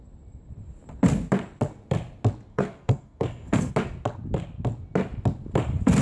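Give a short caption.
A child drumming with sticks on an improvised kit of plastic sleds and a round plastic lid: fast runs of thunks and taps, broken by a couple of short pauses.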